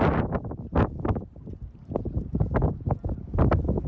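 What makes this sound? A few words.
wind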